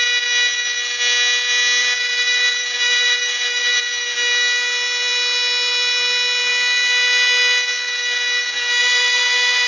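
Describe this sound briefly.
Dremel rotary tool with a sanding drum running at a steady high whine.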